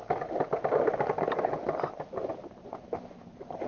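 Small dirt bike engine idling with a fast clattering rattle, quieter in the second half.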